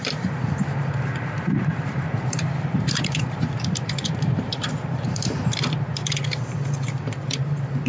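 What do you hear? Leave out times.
Scattered small clicks and scrapes of a screwdriver and fingers working the terminal screws and wires of a barrel control switch, over a faint, steady low hum.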